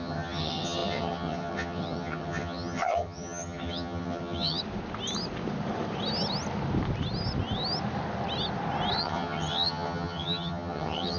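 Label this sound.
bird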